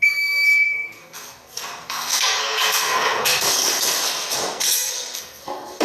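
A shot timer gives one steady, high beep lasting about a second to start the stage. About a second and a half later a gas blowback airsoft pistol fires a rapid string of sharp shots that runs on to the end.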